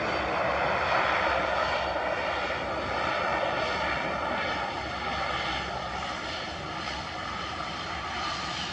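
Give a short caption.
Aircraft engines running.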